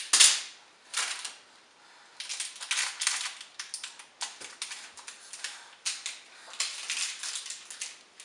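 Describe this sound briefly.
Plastic candy wrappers crinkling and crackling in irregular bursts as a toddler handles them.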